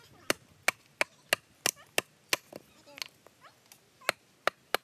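A blade chopping wood into kindling: a steady run of sharp strikes, about three a second, with a brief pause near the end.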